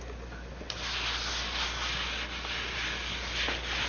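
A hand rubbing beeswax-and-oil conditioner into the surface of a wooden cutting board, a steady scratchy rubbing that starts about a second in after a light knock.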